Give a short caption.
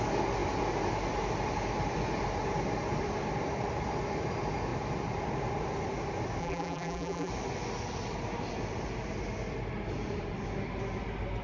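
Alstom C830 metro train running through a tunnel, heard inside the carriage.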